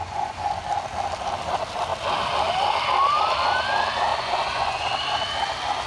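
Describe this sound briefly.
Model train running past on its track.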